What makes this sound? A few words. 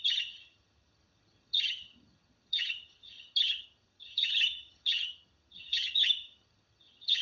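budgerigar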